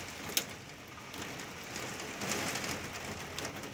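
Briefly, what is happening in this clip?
Heavy rain pouring onto a wooden deck and the window glass, heard from inside, with the sharp taps of hailstones striking now and then.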